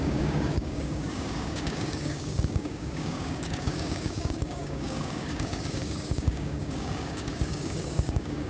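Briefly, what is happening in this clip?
Brother button-sewing machine with an automatic button feeder running.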